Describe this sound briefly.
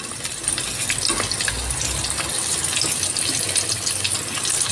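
Wonton-wrapped banana rolls frying in shallow oil over low heat: a steady crackling sizzle.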